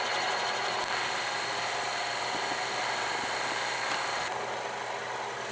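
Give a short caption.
Metal lathe running with a boring bar cutting inside the bore of a metal block spun in a four-jaw chuck.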